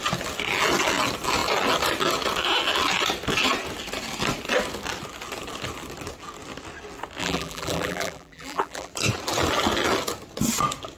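Inflated latex modelling balloons rubbing and squeaking against each other as a bundle of balloon stems is handled and lined up, with a few sharp clicks near the end.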